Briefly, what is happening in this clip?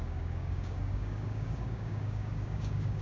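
Volvo B9TL double-decker bus's diesel engine and ZF EcoLife automatic gearbox running, heard inside the lower-deck cabin as a steady low hum.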